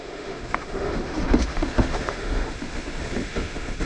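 A mountain bike rolling over a rocky dirt trail: tyre noise on loose ground with scattered knocks and rattles as the bike hits rocks, building up over the first second or so.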